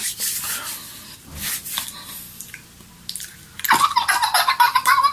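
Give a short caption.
A man imitating a fast-forwarding tape with his mouth. A few short breathy hisses.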